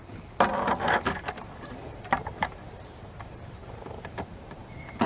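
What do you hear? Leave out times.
Fishing gear being handled in a kayak.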